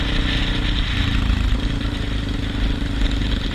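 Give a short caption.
Suzuki DR650's single-cylinder four-stroke engine running under way.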